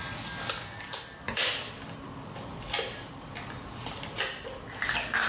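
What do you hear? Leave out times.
Clear adhesive tape being pulled off its roll and wound around a paper-wrapped plastic syringe barrel: an irregular series of sharp, crackling rips.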